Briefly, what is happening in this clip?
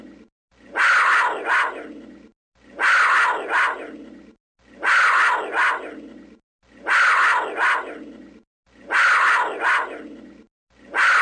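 A big cat's (panther's) snarling call played as a loop.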